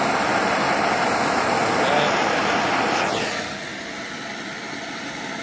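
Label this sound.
blowtorch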